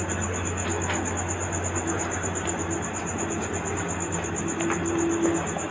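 A cricket chirping steadily, a faint high-pitched trill of fast, evenly spaced pulses.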